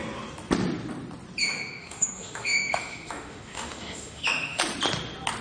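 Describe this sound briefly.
Table tennis rally.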